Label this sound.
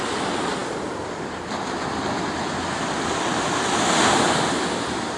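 ocean surf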